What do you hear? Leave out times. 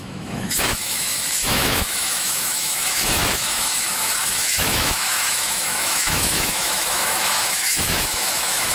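Fiber laser cutting machine cutting shapes from a metal sheet.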